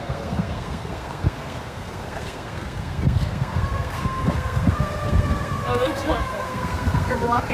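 Street noise: wind on the microphone and a low traffic rumble, with a steady vehicle whine that comes in about halfway through and falls slowly in pitch. A few faint voices come through near the end.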